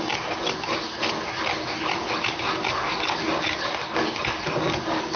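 Upholstery fabric being pulled and worked over an armrest: a string of small, quick clicks and rustles, about two or three a second.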